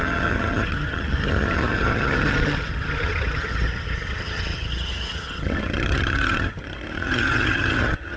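Motocross dirt bike engine heard from the rider's helmet, revving up in pitch several times as the throttle opens and dropping off sharply when it is chopped between runs.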